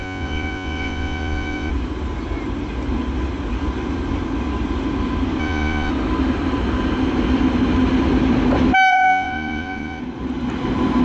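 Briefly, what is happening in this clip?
WAG-9 electric locomotive approaching with a rising rumble.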